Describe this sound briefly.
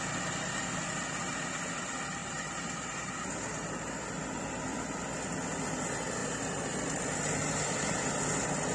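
SCAG Turf Tiger zero-turn mower with a Caterpillar diesel engine running steadily while its deck cuts tall grass.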